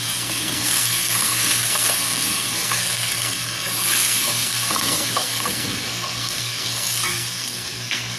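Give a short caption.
Green beans, red onion and garlic sizzling steadily in oil in a pot while being stirred and turned with a silicone spatula, with a few light scrapes and taps of the spatula.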